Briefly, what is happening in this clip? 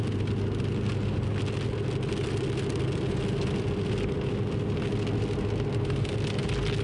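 Steady road and engine noise of a Subaru WRX driving at highway speed, heard from inside the cabin as a low hum.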